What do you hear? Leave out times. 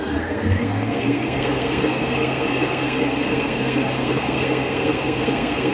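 Stand mixer running, its wire whisk beating egg-and-sugar cake batter in a steel bowl.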